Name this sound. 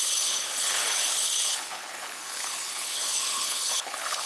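rubbing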